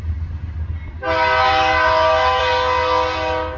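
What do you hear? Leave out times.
BNSF diesel locomotive's air horn sounding the grade-crossing signal: two long blasts, a short one and a long one.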